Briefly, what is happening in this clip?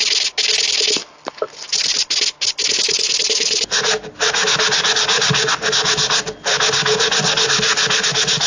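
Sandpaper of about 500–600 grit rubbed rapidly back and forth over a rock-hard stick of dried skipjack tuna (katsuobushi): a dry, rasping scrape in quick, closely spaced strokes.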